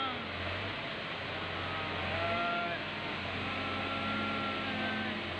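Kaiser S2 spider excavator's diesel engine running loud and steady, with whining tones that come and go as the boom is moved.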